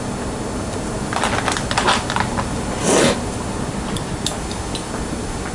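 Mostly near silence, with faint small clicks and taps of kitchen utensils being handled about one and a half to two and a half seconds in, and a brief louder rustle just after three seconds.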